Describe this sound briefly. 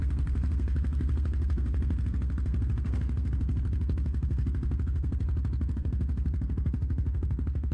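Honda TRX700XX ATV's single-cylinder engine starting on the electric starter and running through a Sparks Racing stainless full exhaust fitted with a Sparks quiet tip.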